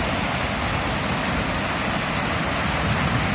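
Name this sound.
stream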